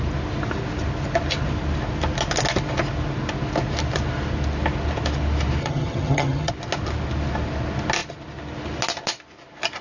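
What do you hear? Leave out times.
Clear plastic and cardboard retail packaging being handled and opened.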